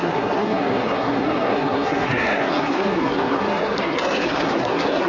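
Shallow river current rushing and rippling steadily close to the microphone, with a few faint ticks about four seconds in.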